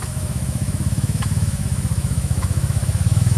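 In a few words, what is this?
engine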